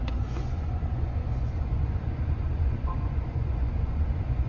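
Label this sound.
car engine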